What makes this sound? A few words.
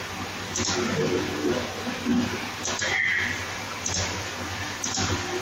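computer mouse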